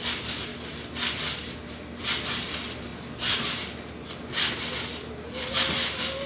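Trampoline being bounced on, a hissing, swishing noise with each bounce, evenly about once a second.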